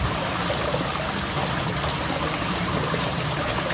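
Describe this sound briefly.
Steady, even rushing noise with no distinct events, like running water or wind.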